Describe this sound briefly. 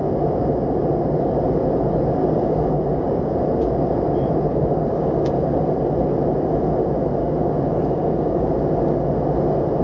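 Steady cabin noise of a McDonnell Douglas MD-88 airliner in flight: airflow over the fuselage and its rear-mounted Pratt & Whitney JT8D turbofans, heard as an even, dull noise from inside the cabin.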